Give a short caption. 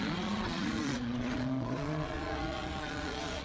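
Dirt bike engines revving under load, their pitch climbing in two long runs.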